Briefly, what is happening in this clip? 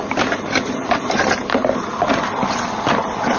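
Kitchen faucet running a steady stream of water into a stainless steel sink full of soap suds, with a few light clinks as dishes go into the water.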